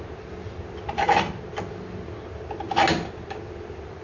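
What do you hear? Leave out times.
A handful of irregular clicks and knocks from a large C-clamp's screw and handle being turned a little at a time. The clamp is pressing a twin-piston rear brake caliper's pistons back into their bores, forcing brake fluid back up toward the master cylinder.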